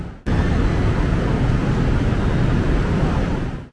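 Steady road-traffic noise with a low rumble, cut off briefly about half a second in and fading out near the end.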